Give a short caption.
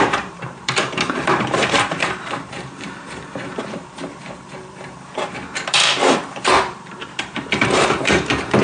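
Hands and a screwdriver working on a stripped-down Triton Enrich electric shower.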